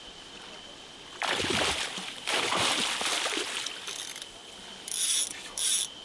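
Grass carp thrashing and splashing at the surface in a landing net, two heavy bouts of splashing about one and a half and two and a half seconds in. Near the end a run of short, high rasping bursts repeats about twice a second.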